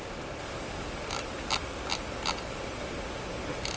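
About five faint, sharp clicks from a computer mouse, irregularly spaced, over a steady low hiss.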